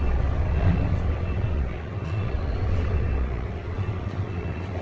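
A steady low rumble of background noise with a few faint clicks and a faint high tone that comes and goes.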